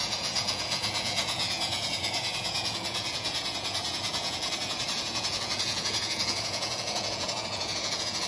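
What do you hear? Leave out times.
Live steam 1:29 scale Accucraft USRA 0-6-0 locomotive under way, heard close up: a steady hiss of steam with a fast, even beat of exhaust chuffs.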